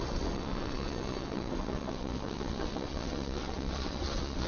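Freight train tank cars rolling past close by: a steady rumble of steel wheels on the rails, with some clacking of wheels over rail joints toward the end.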